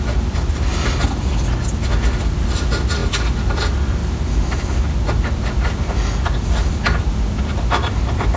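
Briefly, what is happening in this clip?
Light clicks and scratchy scraping from hands handling a tube of black RTV silicone sealant against the aluminium gear case housing, over a steady low hum.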